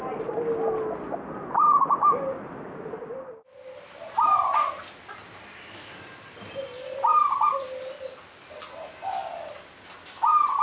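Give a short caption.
Local Javanese zebra dove (perkutut) cooing.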